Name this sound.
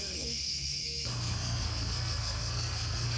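insects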